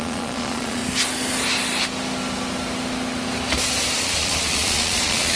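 Carpet extraction machine running with a steady hum. About three and a half seconds in, a loud hiss starts as the cleaning wand sprays and works over the carpet.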